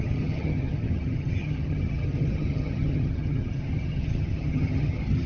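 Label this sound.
freight train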